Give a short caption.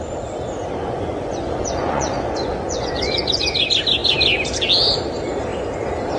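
Birds chirping and trilling over a steady rushing background noise.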